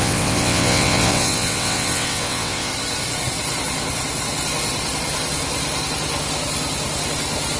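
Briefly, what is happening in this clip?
Homemade band sawmill running steadily as its blade cuts lengthwise through a teak log.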